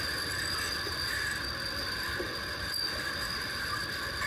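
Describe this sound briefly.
Steady background drone of several even high tones over hiss and low rumble, with a few faint short chirps.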